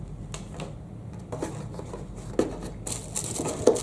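Unboxing handling noise in a cardboard box: scattered light taps and knocks as hands set down the camera strap and reach into the box, then a high crinkling rustle of plastic bubble wrap from about three seconds in.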